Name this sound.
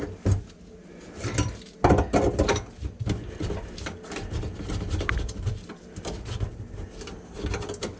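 drain pipe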